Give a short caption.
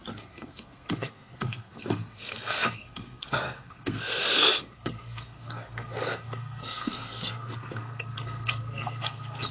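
Close-miked eating by hand: chewing and many sharp, irregular wet mouth clicks, with fingers mixing rice and cabbage-pea sabji on a steel plate.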